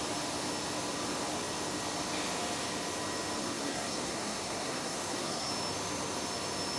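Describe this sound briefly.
Industrial wide-format inkjet printer running: a steady airy whir with a few constant humming tones.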